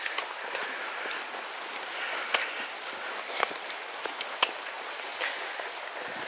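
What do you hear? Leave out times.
Footsteps of walking boots on a stony, leafy woodland track, irregular crunching steps over a steady background hiss.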